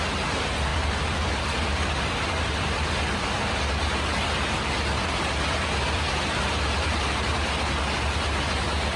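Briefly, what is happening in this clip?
Steady rain falling on a corrugated tin roof, an even hiss with a low rumble underneath.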